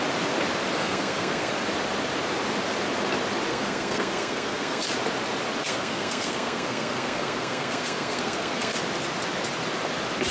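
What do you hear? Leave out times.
Steady rush of the Kurobe River flowing over its rocky bed.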